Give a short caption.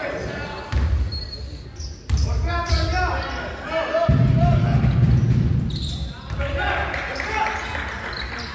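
A basketball bouncing on a gym's wooden court among the shouting voices of players and spectators.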